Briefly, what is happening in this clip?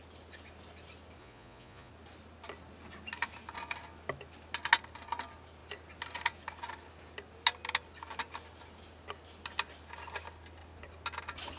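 Screwdriver work and handling on the metal bottom plate of a Renegade REN1800 car amplifier as its screws are taken out: irregular light clicks and ticks.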